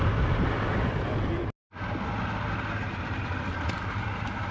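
A boat's motor running steadily, a constant low drone with a noisy wash over it. The sound cuts out completely for a moment about one and a half seconds in, then carries on as before.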